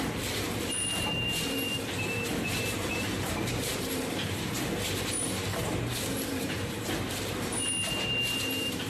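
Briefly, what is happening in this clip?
Twin-die automatic paper plate making machine running: a steady machine hum with frequent clicks and clacks as the dies press plates and the rollers carry them out.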